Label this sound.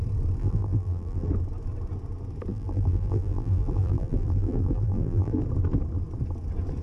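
wind noise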